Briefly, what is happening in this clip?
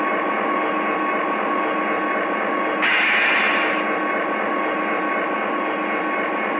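Model railroad diesel locomotives hauling a coal train, running with a steady whirring drone that holds several fixed tones.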